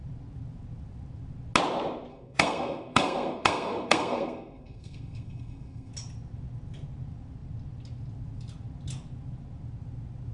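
.22 rimfire Walther GSP target pistol shots: five in quick succession about one and a half seconds in, each echoing briefly. Fainter sharp snaps follow at uneven intervals over a steady low hum.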